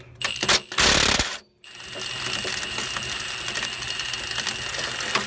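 A power tool working a stubborn steel nut loose. It gives a short loud burst, stops briefly, then runs steadily for about four and a half seconds before cutting off sharply.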